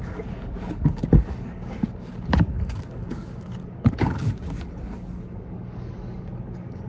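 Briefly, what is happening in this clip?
A box cutter slitting packing tape along the seams of a cardboard box: irregular scraping and tearing of tape and cardboard with scattered sharp clicks and knocks.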